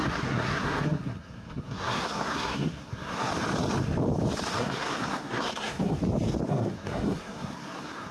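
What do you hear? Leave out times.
Skis scraping and hissing through soft spring snow while carving down a mogul run, with wind rushing over the microphone.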